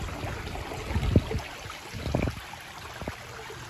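Small shallow creek trickling over rock, a faint steady rush of running water, with two soft low thumps about a second and a half and two and a half seconds in.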